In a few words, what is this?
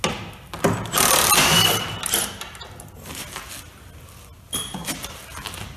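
impact wrench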